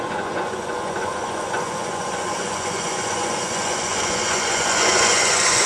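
100 V Japanese-market benchtop drill press running with a twist bit cutting a hole through a steel angle bar: a steady hiss of cutting that grows louder and higher near the end.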